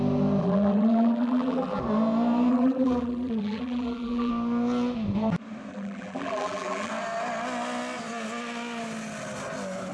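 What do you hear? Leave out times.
Lada 2101 hillclimb car's 1.6-litre engine at full throttle, its revs climbing and dropping again and again through gear changes.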